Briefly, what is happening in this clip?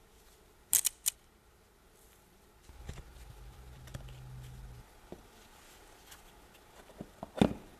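A car starter motor being taken apart by hand: metal clicks and knocks as the parts are handled, a short scraping stretch.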